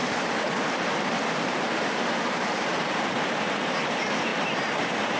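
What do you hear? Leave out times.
Steady rush of a shallow, rocky river, mixed with the splashing of people wading through it.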